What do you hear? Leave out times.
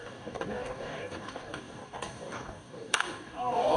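Spectators' voices and chatter.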